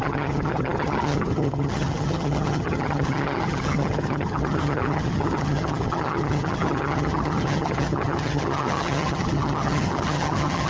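Wind rushing over the camera microphone on a moving scooter: a loud, steady rumble and hiss.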